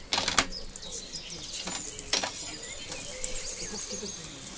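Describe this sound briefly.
A recorded dawn chorus of songbirds chirping, with scattered sharp clicks throughout.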